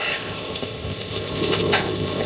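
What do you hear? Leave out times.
Sliced onions and bay leaves sizzling in hot oil in a large aluminium biryani pot, the first frying stage of the biryani, with a long metal ladle knocking and scraping against the pot as it stirs.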